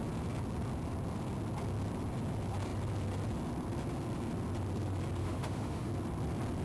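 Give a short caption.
The four CFM56 jet engines of an Airbus A340-300 running at takeoff thrust, heard from inside the cabin over the wing as the airliner lifts off: loud and steady throughout.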